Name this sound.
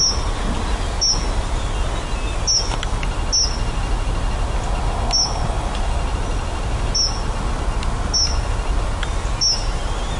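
chirp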